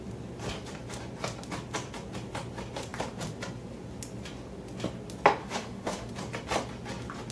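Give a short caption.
A kitchen knife rough-chopping a yellow onion on a cutting board: irregular quick taps of the blade on the board, with a few sharper knocks.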